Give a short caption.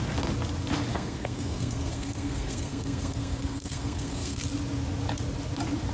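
Small hand shovel digging and scraping in potting soil in a plastic planter: faint scattered scrapes and crunches of soil, a dozen or so over the stretch.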